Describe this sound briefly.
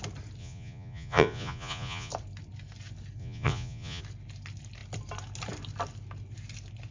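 Wet squishing of marinated bone-in goat meat being worked by gloved hands in a glass dish, with sharp clicks and knocks as pieces and bones hit the glass.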